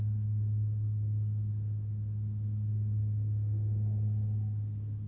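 A steady low drone, one deep held tone with a fainter overtone above it, with faint higher tones drifting in and out, as a sustained ambient soundtrack.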